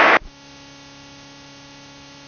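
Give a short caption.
Aircraft intercom and radio audio feed between transmissions: a faint steady hum with several fixed tones.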